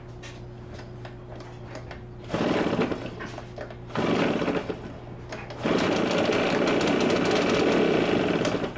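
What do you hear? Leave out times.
Husqvarna 150BT backpack leaf blower's two-stroke engine, just rebuilt with a new piston and cylinder, being started.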